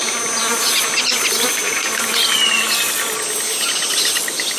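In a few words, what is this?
insects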